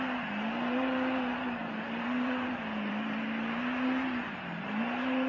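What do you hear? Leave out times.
Lifted diesel pickup doing donuts in mud.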